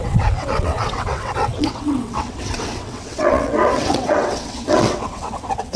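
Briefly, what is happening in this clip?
Two dogs panting.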